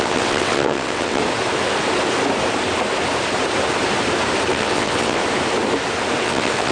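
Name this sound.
stream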